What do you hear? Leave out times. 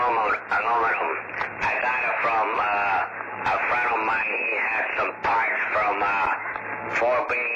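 A man's voice received over a CB radio on lower sideband, coming through the radio's speaker as thin, narrow-band speech with no bass or upper treble. He talks continuously, with only short pauses.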